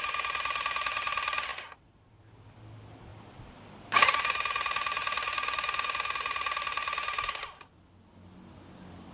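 Starter motor spinning over the rebuilt Yamaha Thunderace's inline-four engine with its spark plugs out, to pump oil round it. It comes in two steady, high-pitched bursts: the first stops about one and a half seconds in, and the second runs from about three and a half to seven and a half seconds in.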